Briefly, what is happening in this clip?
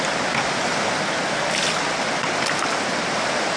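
Steady rush of running stream water.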